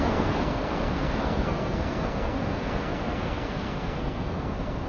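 Ocean surf washing on a beach, with strong wind buffeting the microphone.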